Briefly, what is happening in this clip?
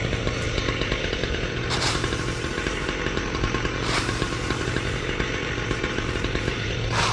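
A small gas engine running steadily at an even pitch.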